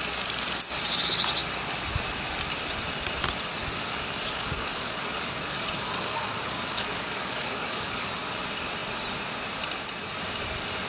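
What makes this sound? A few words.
grasshopper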